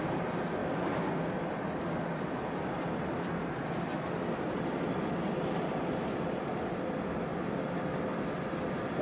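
Steady road and wind noise inside a car cruising at highway speed, with a couple of brief taps near the end.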